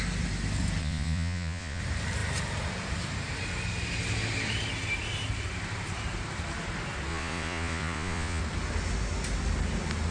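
Steady low outdoor rumble, with faint short chirps about four and a half seconds in.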